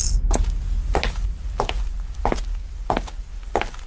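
A steady run of sharp taps on a hard floor, six of them, about three every two seconds, each with a short echo in a large bare room.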